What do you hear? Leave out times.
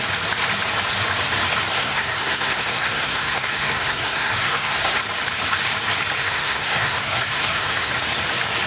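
Artificial waterfall in a plaza water feature: a sheet of water pouring down and splashing onto concrete, heard from right behind the falling curtain as a loud, steady rush.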